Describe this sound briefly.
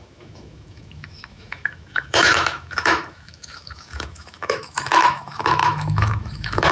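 Close-up biting and chewing of brittle baked-clay shards.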